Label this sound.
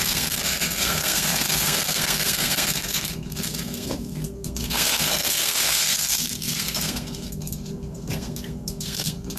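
plastic packaging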